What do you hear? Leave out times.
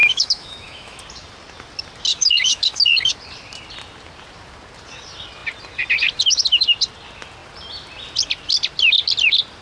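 Whinchat singing.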